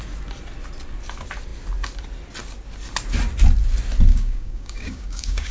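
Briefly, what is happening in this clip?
A trading card is slid into a rigid clear plastic top loader: light plastic scraping and handling with scattered small clicks.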